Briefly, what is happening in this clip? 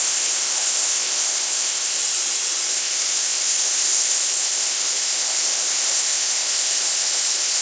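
Aerogommage (low-pressure air-abrasive blasting) nozzle giving a steady, high-pitched hiss as its jet strips the finish from a wooden chair back.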